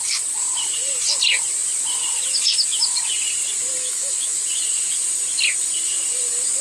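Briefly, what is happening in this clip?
Bush ambience: a steady high-pitched insect drone.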